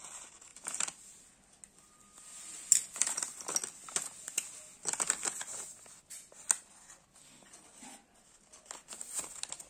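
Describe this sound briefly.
Paper rustling and crinkling, with scattered irregular clicks and taps of plastic marker pens being picked up and handled.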